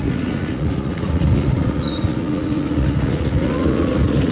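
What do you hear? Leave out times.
Speedboat's multiple outboard motors running, a steady engine drone with a held humming tone.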